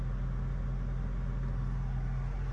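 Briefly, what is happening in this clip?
John Deere CP690 cotton picker running: a steady diesel drone with machine whir and a few faint clicks.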